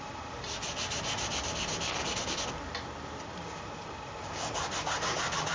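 Cloth rag rubbed quickly back and forth over an oil-painted canvas, wiping the paint. The quick scratchy strokes come at about eight a second, in two bouts: one from about half a second in lasting two seconds, and another starting just before four and a half seconds in.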